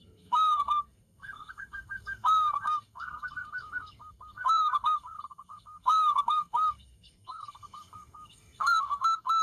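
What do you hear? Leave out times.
Zebra dove (perkutut) cooing.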